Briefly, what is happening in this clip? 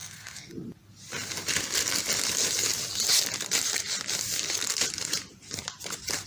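Plastic courier mailer bag crinkling and being torn open by hand.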